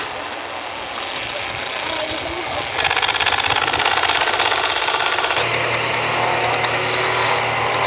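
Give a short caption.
Radio-controlled model airplane engine buzzing in flight.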